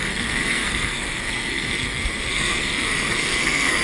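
Ocean surf breaking and washing over a flat rock ledge, a steady rush of churning water and foam, swelling a little near the end as a wave floods the rocks.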